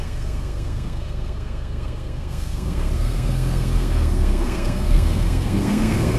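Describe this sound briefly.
Volkswagen 15-190 EOD city bus's 185 hp MWM 4.12 TCE four-cylinder turbodiesel running at low revs.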